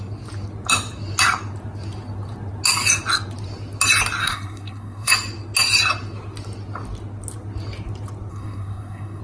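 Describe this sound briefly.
A steel spoon clinks and taps against a ceramic bowl while stirring syrup-coated cubes of watermelon rind, with irregular sharp clinks that ring briefly, about fifteen in all. A faint steady low hum runs underneath.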